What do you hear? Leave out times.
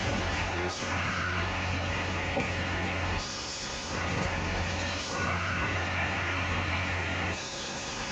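Firewood saw with a rotating paddle feed wheel running.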